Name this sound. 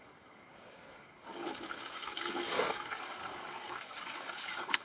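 hose water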